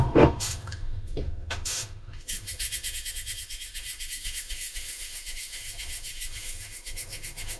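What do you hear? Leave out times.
A small brush scrubbing flux residue off a circuit board's solder pads. A few separate scrapes come first.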